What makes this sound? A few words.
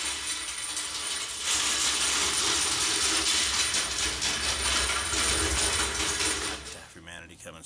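pressure washer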